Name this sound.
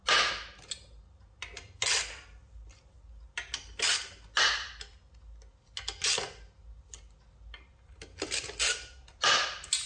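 hand tools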